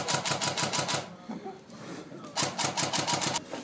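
Airsoft rifle firing two fully automatic bursts of about a second each, the second starting about two and a half seconds in: rapid, even clicks at roughly a dozen shots a second.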